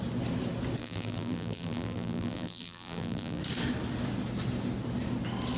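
Iron-on transfer paper being peeled off a T-shirt: faint crackling and rustling, with one louder ripping tear about two and a half seconds in.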